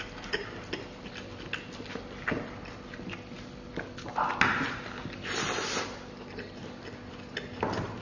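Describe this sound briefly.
A man chewing a big mouthful of a flatbread wrap stuffed with beef, pickled greens and potato shreds: irregular wet smacks and mouth clicks, with a few louder swishes.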